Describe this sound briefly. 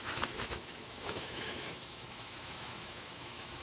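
Crinkling and rustling of a plastic candy-bar wrapper being handled and crumpled by hand.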